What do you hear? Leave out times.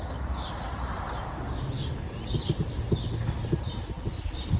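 Small birds chirping over and over, with soft knocks and handling sounds as raw lamb pieces are laid into a cast-iron pot.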